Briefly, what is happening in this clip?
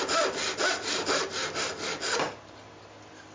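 Thin Japanese handsaw cutting kerfs through a plywood jig block in quick, even back-and-forth strokes. There are two spells of sawing.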